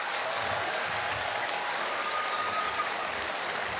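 Theatre audience applauding steadily, with laughter.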